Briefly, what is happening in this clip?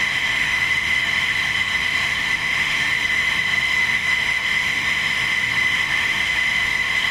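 F-16 Fighting Falcon jet engines running at taxi power: a steady, high-pitched turbine whine over a hiss, holding unchanged throughout.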